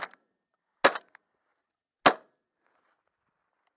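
Three sharp shotgun shots, about a second apart.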